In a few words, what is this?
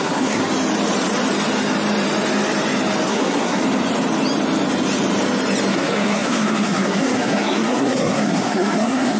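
traffic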